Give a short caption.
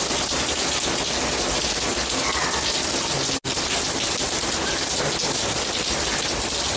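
Heavy rain falling steadily: a dense, even hiss of drops on wet ground and standing water.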